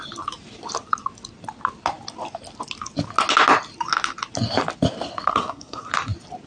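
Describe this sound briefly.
Biting and crunching of baked clay pot pieces coated in white paste, with wet chewing between the crisp crunches, irregular and continuous throughout.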